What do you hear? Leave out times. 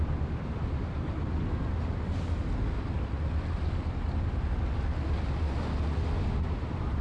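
Steady low rumble of wind buffeting an outdoor microphone, with a hiss above it that swells and eases slightly.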